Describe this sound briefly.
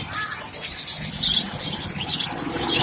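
Caged budgerigars and finches chirping and chattering, many short high calls overlapping without pause.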